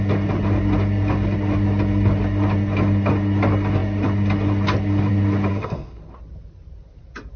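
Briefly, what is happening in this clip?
Hoover DynamicNext washing machine's drum motor turning the drum during the main wash, a steady hum with frequent clicks and knocks from the wet laundry tumbling.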